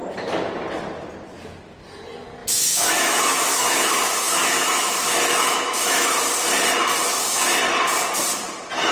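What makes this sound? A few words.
paint sprayer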